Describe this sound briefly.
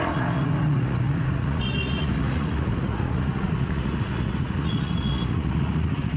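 Many motorcycle and scooter engines running at low speed in a slow procession.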